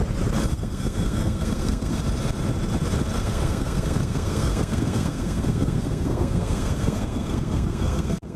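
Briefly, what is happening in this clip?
Steady wind rush on the microphone of a camera on a Triumph Tiger 800 XCA at highway speed, with the bike's engine and road noise underneath.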